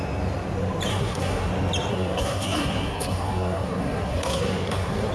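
Badminton rally on an indoor court: sharp racket strikes on the shuttlecock, the loudest about four and a half seconds in, with short squeaks of players' shoes on the court floor. A steady low hum runs underneath.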